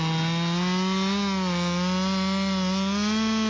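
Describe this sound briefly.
Two-stroke top-handle chainsaw cutting through sycamore limbs. It runs at full throttle through a cut.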